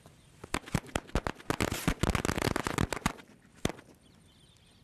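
A packet of small red firecrackers going off in a rapid, uneven volley of sharp bangs that starts under a second in and lasts about two and a half seconds, then one last single bang about half a second later.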